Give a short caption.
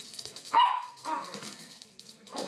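Chihuahua puppy barking in short, sharp yaps.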